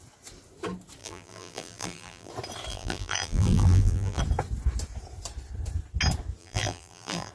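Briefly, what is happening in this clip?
Irregular knocks and clinks, like hard objects being handled and set down.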